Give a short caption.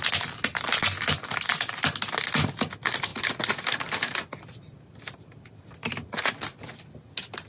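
Crinkly plastic chip-bag-style album pouch being handled and torn open, with bursts of crackling and clicking broken by short quiet pauses.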